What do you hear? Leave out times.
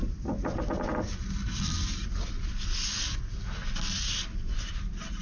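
Shop rag wiping over the bare metal lower bedplate and main-bearing shells of a BMW N55 engine, a series of rubbing swishes.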